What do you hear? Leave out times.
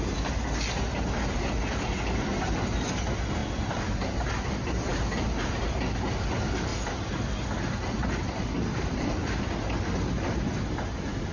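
A 1 train of R62A subway cars approaching and running past on elevated track.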